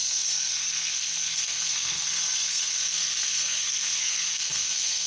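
Skin-on chicken thighs sizzling steadily in butter in a hot skillet as they brown, with a low steady hum underneath. Two faint knocks come about two seconds in and again near the end.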